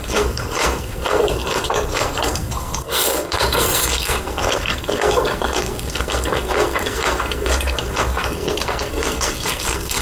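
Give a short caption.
Close-miked eating sounds: slurping spicy bibim noodles with chopsticks and wet chewing, a continuous run of small smacks and clicks.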